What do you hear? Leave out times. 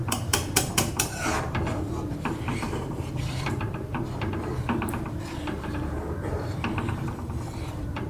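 Metal spatula scraping and clinking against a metal kadai as thin oats porridge is stirred, in repeated strokes.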